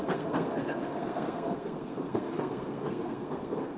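AES11 railcar running over the rails, heard from on board: a steady rumble of wheels on track, with two sharp clicks in the first second and a faint steady tone that fades out about two seconds in.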